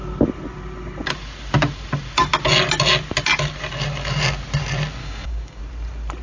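Sugared broth bubbling and spitting as it boils in a ceramic baking dish on an induction cooktop, a crackling hiss with sharp pops that starts about a second in and cuts off suddenly near the end. A metal spoon clinks against the dish a few times.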